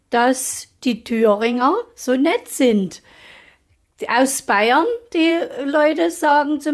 Produktion: Deutschlandradio Kultur/Norddeutscher Rundfunk 2009
18 August 2009, 17:17